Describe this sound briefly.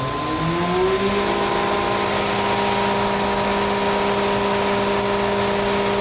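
Makino SNC 64 machining center's 15,000 RPM spindle spinning up.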